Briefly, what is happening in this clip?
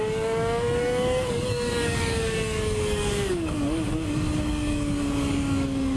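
Yamaha YZF-R6 599 cc inline-four engine on the move.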